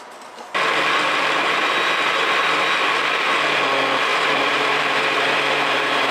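A small electric motor runs steadily for about six seconds, starting and stopping abruptly.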